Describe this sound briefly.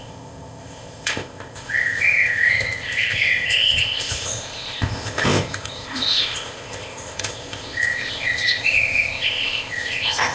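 Screws being undone from a Seagate hard drive's metal case and circuit board with a precision screwdriver: short squeaky creaks as the screws turn, among metallic clicks and clinks of the tool and parts.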